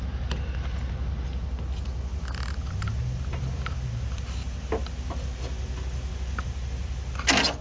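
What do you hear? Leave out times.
Riding lawn mower's small gas engine running at a steady speed, which the owners suspect has a stuck valve.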